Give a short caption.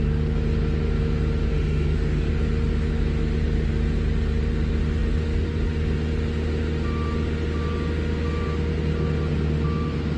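Trackless MT6 tractor's diesel engine running steadily with its front snowblower attachment.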